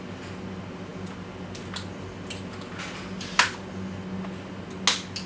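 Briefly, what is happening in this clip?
Sharp metallic clicks and clacks, about a dozen scattered irregularly, from parts of a WE gas-blowback M4 airsoft rifle being worked by hand with the magazine out. A steady low hum runs underneath.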